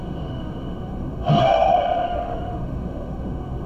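A man's heavy sigh, a single long exhale starting about one and a half seconds in and fading away over about a second.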